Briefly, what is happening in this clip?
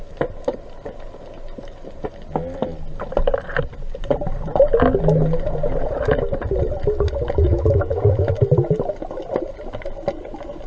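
Underwater sound picked up by a diver's camera: muffled water movement with many scattered faint clicks.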